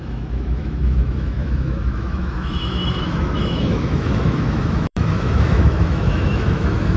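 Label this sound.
traffic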